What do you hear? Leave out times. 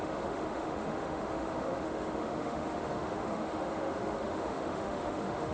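Steady running noise of standing locomotives: the C11 steam locomotive under steam with a diesel locomotive coupled to it, a constant hum with steady tones and no sudden events.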